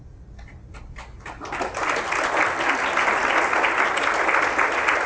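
Audience applauding: a few scattered claps about half a second in, filling out within a second into dense, steady applause.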